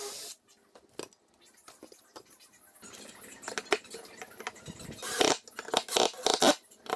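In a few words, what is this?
cordless drill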